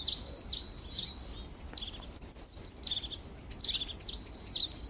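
Songbirds chirping softly in quick, high chirps, several a second, many dropping in pitch: a steady birdsong ambience.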